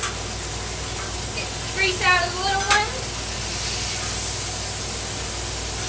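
Ground-beef burger patties sizzling steadily on a Blackstone flat-top griddle, with a metal spatula scraping and tapping on the steel cooktop. A brief voice sounds about one and a half seconds in.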